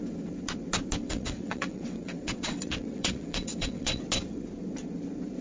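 Hand hammer striking a red-hot steel bearing race on an anvil: a dozen or so irregular blows, some in quick runs of two or three, each with a short metallic ring. A steady low hum runs underneath.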